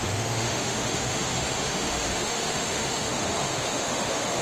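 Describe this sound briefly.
Steady rush of a snowmelt-fed mountain waterfall and its stream.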